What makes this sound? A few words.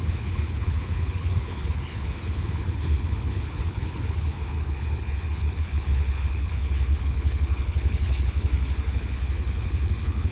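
diesel locomotive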